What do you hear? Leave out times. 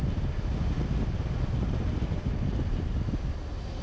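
Car driving along the road: a steady low rumble of road and engine noise with wind buffeting on the microphone.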